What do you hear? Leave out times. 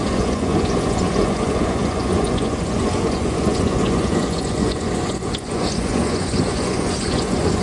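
Battered jackfruit pieces deep-frying in a wok of hot oil: a steady bubbling sizzle.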